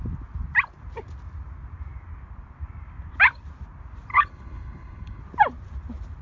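Pomsky puppy (Pomeranian-husky mix) giving four short, high-pitched yipping barks, each dropping in pitch, spaced a second or two apart.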